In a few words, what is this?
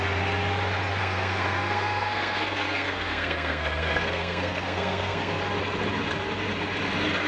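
pickup engine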